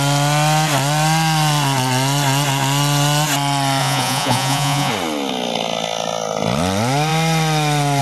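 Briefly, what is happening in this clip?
New West 628 two-stroke chainsaw cutting sengon wood at high revs. Its engine note wavers as the chain bites and bogs under load, and a few times the engine drops off and revs back up.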